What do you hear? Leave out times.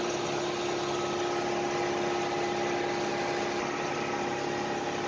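Tractor engine running steadily to power a circular sawmill on a test run, with a steady hum and a few held tones.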